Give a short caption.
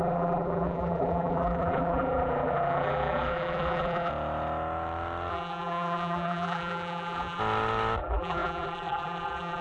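2017 Shelby GT350's 5.2-litre flat-plane-crank V8 at full throttle on track, heard through a microphone at the exhaust.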